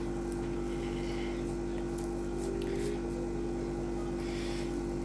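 A steady low hum, with faint scraping and a few soft clicks from a fork mixing grated cheese into a foil-wrapped baked potato.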